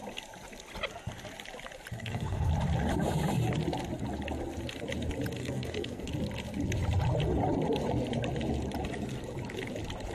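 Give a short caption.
Underwater bubbling from divers' scuba regulators.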